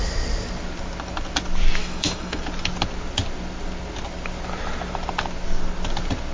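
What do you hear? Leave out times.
Computer keyboard typing: scattered, irregular keystrokes.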